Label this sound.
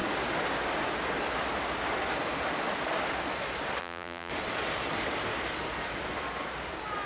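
noise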